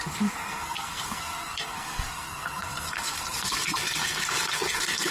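Red wine being poured from a bottle into a pot: a steady liquid pour with small splashes and ticks, getting fuller about halfway through.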